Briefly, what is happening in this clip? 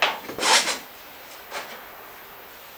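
Wooden box and trays being handled on a workbench: irregular knocks, clatters and rubs of wood on wood as pieces are picked up, slid and set down.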